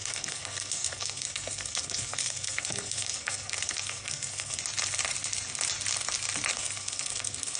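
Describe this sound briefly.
Slices of common stinkhorn egg frying in a pan: a steady crackling sizzle made of dense fine pops, with a few louder pops, over a low steady hum.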